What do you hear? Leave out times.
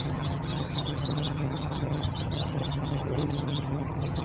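Small birds chirping.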